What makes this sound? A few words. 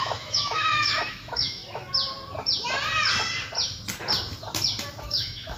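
bird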